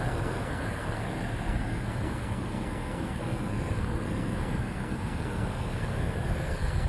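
Steady, even background hiss inside an SUV's cabin, with no distinct events.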